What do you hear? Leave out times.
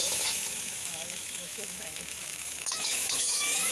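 Chopped green vegetables sizzling in a hot wok while a steel ladle stirs and tosses them.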